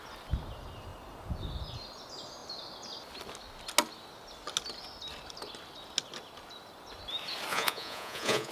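A log being worked off a stack of timbers with a hand tool: several sharp wooden knocks, the loudest about three and a half seconds in, and a scraping rustle as the log is dragged, near the end. Birds chirp in the background.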